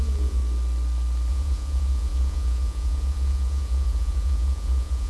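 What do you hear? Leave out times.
Loud, steady electrical hum with a thin steady whine above it, the noise of the recording itself.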